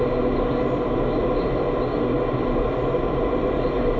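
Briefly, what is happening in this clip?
Indoor skydiving wind tunnel's airflow rushing loudly and steadily through the flight chamber, with a steady hum in it.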